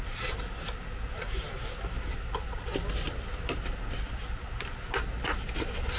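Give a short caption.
Square of origami paper being folded and creased by hand: soft rustling of the sheet, broken by a handful of short, sharp paper crinkles.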